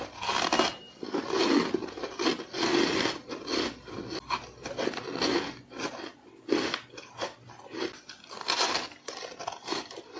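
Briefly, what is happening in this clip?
Close-miked biting and chewing of powdery, frosty ice.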